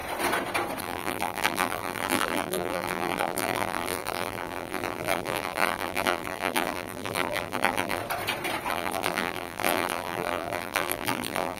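Close-up eating sounds: wet mouth clicks and chewing as rice and curry are eaten by hand, with a bird calling in the background.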